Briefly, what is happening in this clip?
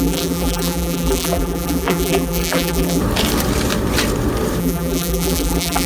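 Paper pages of a paperback book rustling and flicking as a toddler's hands turn them, in short scattered bursts.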